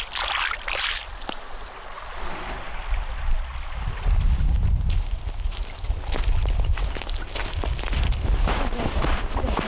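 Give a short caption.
Small lake waves lapping and sloshing at a sandy shore.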